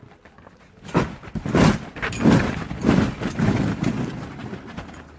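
A run of about six soft thumps and rustles on a trampoline mat, a little under two a second, as water balloons are pushed and scattered across it.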